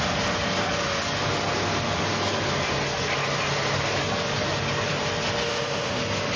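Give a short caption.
Starq W3 2100-watt electric pressure washer running steadily, its high-pressure water jet hissing as it blasts dirt off a car tyre, with a low steady hum from the pump motor underneath.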